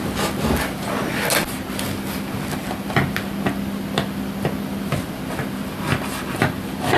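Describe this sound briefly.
Knife cutting into a stack of thin baked Ossetian pies.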